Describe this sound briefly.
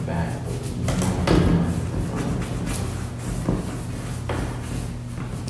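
Paintbrush strokes scratching and scraping on a stretched canvas, a rapid irregular series of short strokes, over a steady low hum.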